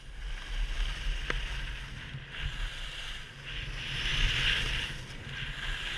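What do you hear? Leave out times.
Skis carving on firm groomed snow, a scraping hiss that swells and fades with each turn, with wind rushing over the microphone.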